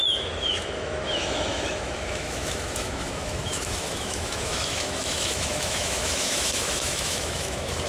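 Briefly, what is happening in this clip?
Creek-side outdoor ambience.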